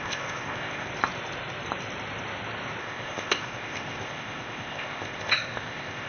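Wooden spatula stirring fried paneer cubes and peas into a hot, hissing gravy in a frying pan, with a few sharp knocks of the spatula against the pan. The loudest knock comes about five seconds in.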